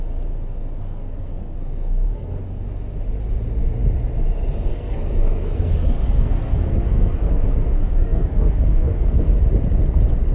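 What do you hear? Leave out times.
Car driving on a city street: a low, steady engine and road rumble.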